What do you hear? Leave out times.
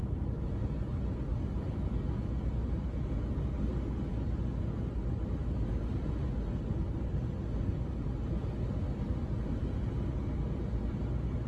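Steady low road and engine rumble inside a vehicle's cabin cruising at highway speed, with no change over the whole stretch.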